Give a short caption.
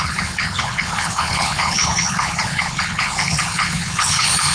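Baby long-tailed macaque suckling at its mother's breast.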